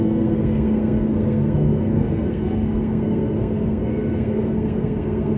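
Airliner cabin noise while taxiing after landing: the jet engines' steady low drone with a few held tones, heard from inside the cabin.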